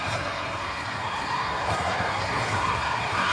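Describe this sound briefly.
Indoor volleyball rally on a gym court: the ball bouncing and being hit, with shoes squeaking and the spectators' chatter filling the hall.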